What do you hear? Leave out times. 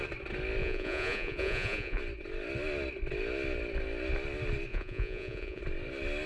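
Motorcycle engine under way, its pitch rising and falling over and over as the throttle is opened and closed, with rattling clatter throughout.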